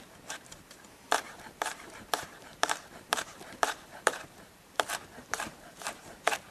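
Chef's knife slicing a green chile on a plastic cutting board: sharp, even knocks of the blade against the board, about two a second.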